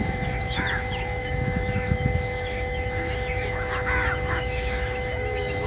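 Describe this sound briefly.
Wild birds calling in a busy chorus: many short chirps, whistles and quick rising notes from several birds at once, over a steady drone of held tones.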